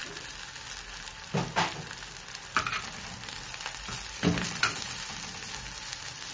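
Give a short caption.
Omena, small silver fish, frying in hot oil in a stainless steel pot, with a steady sizzling hiss.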